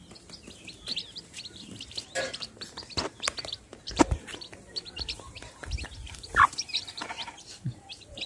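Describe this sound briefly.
Chicks peeping faintly and continuously, many short high chirps overlapping one another.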